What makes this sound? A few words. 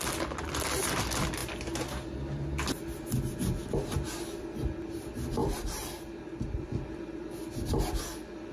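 plastic bag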